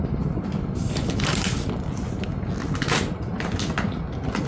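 A Jindo-mix dog chewing a treat, with irregular sharp crunches and crackles.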